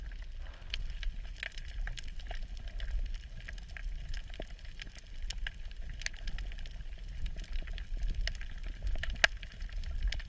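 Underwater reef sound picked up through a camera housing: irregular sharp clicks and crackle from snapping shrimp, scattered throughout, over a low rumble of moving water.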